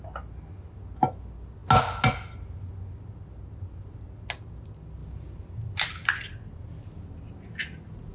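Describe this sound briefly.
A metal fork scraping and stirring dry flour in a glass baking dish, a series of short scratchy strokes, with sharp clicks and knocks of metal on glass.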